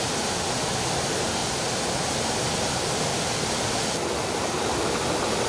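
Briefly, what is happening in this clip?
A waterfall and mountain stream rushing steadily over boulders.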